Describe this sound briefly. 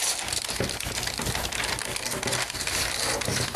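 Scissors cutting through a large sheet of pattern paper along a pencilled outline, the paper crackling and rustling continuously as the blades close and the sheet is moved.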